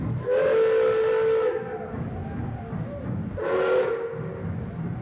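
Whistle of the Er 799-18 steam locomotive sounding for departure: a long blast, then a short one about two seconds later, over the hiss of escaping steam.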